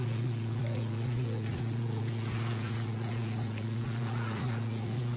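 Water spraying from a handheld shower head and splashing onto wet hair and the shower floor during a hair rinse, over a steady low hum.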